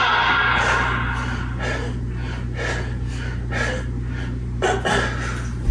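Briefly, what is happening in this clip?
A man breathing hard during dumbbell push-ups.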